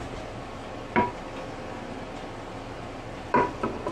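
Glass mixing bowl clinking while thick batter is poured and scraped out of it: a sharp knock with a short ring about a second in, a louder one about three and a half seconds in, then a few lighter taps.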